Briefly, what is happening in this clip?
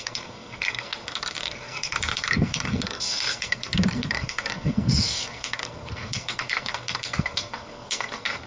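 Aerosol spray-paint can hissing in many short bursts as long black strokes are sprayed onto canvas.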